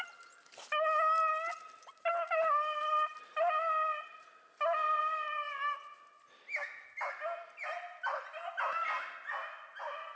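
Beagles baying on a snowshoe hare's track: a string of long, drawn-out howling bawls, one after another. In the second half they turn choppier and overlap.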